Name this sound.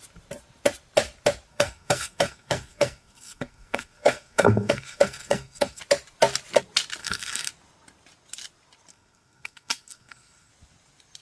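knocking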